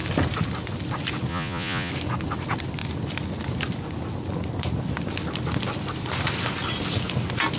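Irregular sharp crackles and snaps of dry brush and twigs, with one loud snap near the end.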